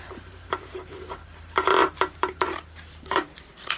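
Sharp fabric scissors cutting through a T-shirt, a few separate crisp snips with cloth shifting in between, and one louder short burst about halfway through.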